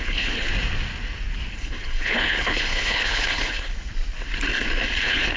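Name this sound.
snowboard on snow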